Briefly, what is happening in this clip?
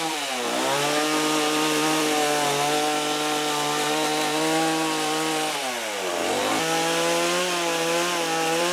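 Stihl chainsaw running at high revs while cutting lines into wood.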